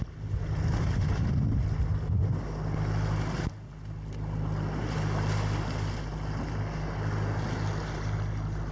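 A sailing yacht's inboard engine running steadily under way in flat calm, with water rushing along the hull. A sharp click about three and a half seconds in.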